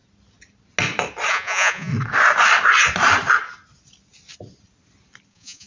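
Rubbing, rasping noise of fingers and skin moving against the phone close to its microphone while the hand strokes a cockatiel, starting about a second in and lasting about two and a half seconds.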